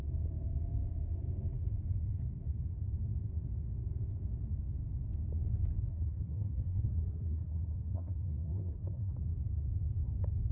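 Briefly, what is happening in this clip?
Road noise heard inside a moving car's cabin.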